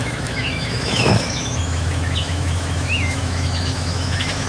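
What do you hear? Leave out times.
Small birds chirping with many short rising and falling calls over a steady outdoor background.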